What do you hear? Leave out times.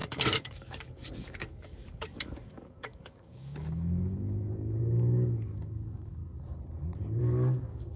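A few sharp metallic clicks and knocks as a floor jack is worked under the car.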